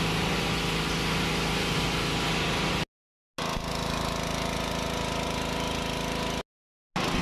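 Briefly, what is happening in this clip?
Pressure washer running: its motor-driven pump hums steadily under the hiss of the high-pressure water jet spraying down a motor scooter.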